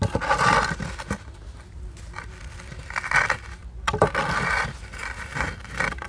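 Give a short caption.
Wooden board screed scraping over sand and along the tops of concrete kerbs in irregular strokes, levelling the sand bed to height for paving slabs.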